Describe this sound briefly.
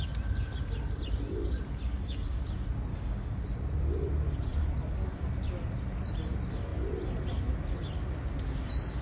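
Small birds chirping and twittering, busiest through the first two-thirds, over a steady low rumble of the surrounding city.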